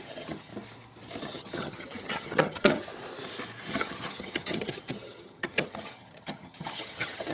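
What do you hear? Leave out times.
Cardboard box being opened and its packaging rustling as a plastic egg mold is slid out, with scattered clicks and knocks.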